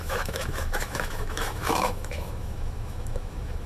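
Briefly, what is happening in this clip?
Plastic jar of peeling pads being handled and its lid worked off, with scattered small clicks and rubbing.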